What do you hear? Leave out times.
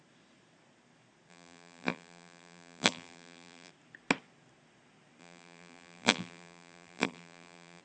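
Computer mouse clicking.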